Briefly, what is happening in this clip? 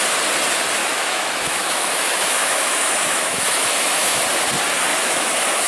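Rushing whitewater of the Niagara River rapids, a steady noise of churning water, with wind buffeting the microphone now and then.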